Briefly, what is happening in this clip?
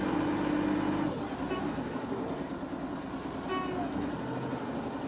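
Large forklift engine running under load while moving lumber.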